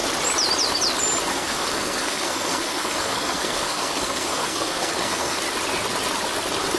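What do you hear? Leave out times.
Steady sound of a running stream.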